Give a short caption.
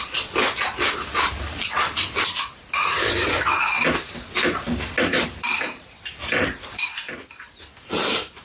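Close-up eating sounds: slurping and chewing of kalguksu noodle soup, with spoons clicking against bowls now and then.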